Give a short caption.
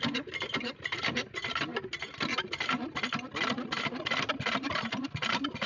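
Small engine driving an irrigation water pump, running steadily with an even, rapid beat.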